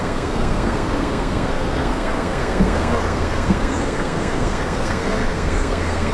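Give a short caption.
Outdoor bush ambience: insects buzzing steadily over a constant low rumble.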